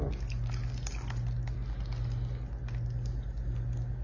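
Thick chicken broth and cream-of-chicken soup mixture pouring from a glass bowl into a foil baking pan, a soft patter of liquid, over a steady low hum.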